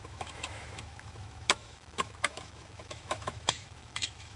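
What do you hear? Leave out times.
Scattered small plastic clicks and taps, some in quick clusters, from fingers handling a brake light switch on the brake pedal bracket, over a steady low hum.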